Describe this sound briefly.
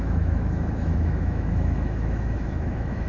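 Steady low hum of a stopped car's engine idling.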